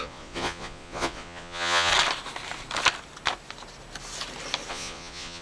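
Paper handling: a small card and the old paper pages of a handmade journal being handled and turned, with light taps and clicks and a short rustle about two seconds in.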